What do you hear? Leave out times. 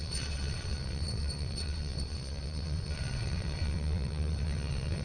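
Covered hopper cars of a freight train rolling past close by, with a steady low rumble of wheels on rail.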